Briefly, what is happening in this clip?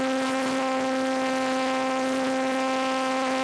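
Parkzone T-28 Trojan's electric motor and propeller whining steadily at high throttle, heard from the plane's onboard camera.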